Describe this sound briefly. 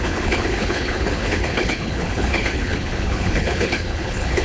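Freight train cars rolling past: a steady, loud noise of steel wheels on rail, with irregular clicks as the wheels cross rail joints.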